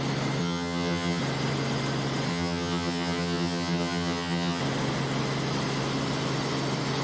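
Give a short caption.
Robinson R44 helicopter in steady cruise, heard inside the cabin: its six-cylinder Lycoming piston engine and rotors make a constant loud drone.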